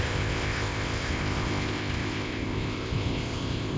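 Diesel tractor engine running at a steady speed, an even low hum that doesn't rev up or down.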